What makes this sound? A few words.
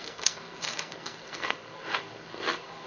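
tortilla chip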